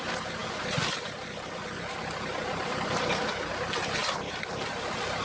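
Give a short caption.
Tractor engine running with a tractor-mounted disc hoe cultivating soil.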